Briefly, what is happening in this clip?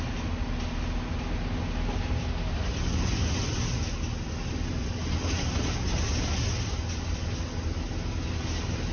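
Engine and road noise heard inside the cab of a GMC step-van delivery truck under way: a steady, loud low drone from the engine and tyres.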